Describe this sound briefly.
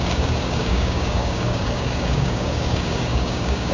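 Steady aquarium water noise: bubbling and splashing from air-stones and filter returns in the display tanks, over a low steady hum of pumps.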